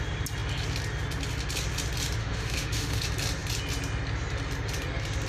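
Powdered seasoning shaken and tapped out of a foil sachet into a bowl of chopped vegetables, a run of light crinkling and rattling ticks. Under it runs a steady low background rumble.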